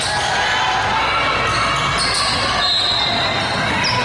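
A basketball being dribbled on a gym floor, with the steady murmur of many voices in the gym.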